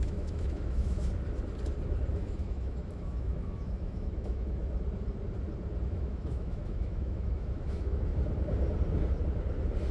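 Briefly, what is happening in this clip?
Inside a Budd gallery commuter coach rolling along at speed: a steady low rumble of wheels on rail and car body, with scattered light clicks and rattles.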